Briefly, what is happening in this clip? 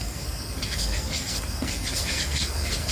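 Marker pen writing on a white board, a run of faint, short scratching strokes, over a low steady hum.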